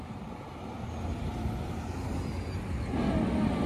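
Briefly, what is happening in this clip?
Fire apparatus siren wailing, with long glides that rise and fall in pitch over the rumble of the truck's engine. It gets quieter after the last few wails.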